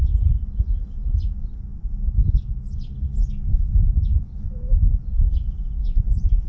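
Birds chirping: many short, high chirps and twitters, repeating irregularly, over a low rumbling background noise.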